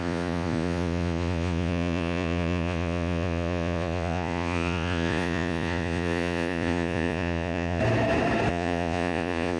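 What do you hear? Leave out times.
Yokohama Blue Line subway train with a Mitsubishi IGBT-VVVF inverter pulling away.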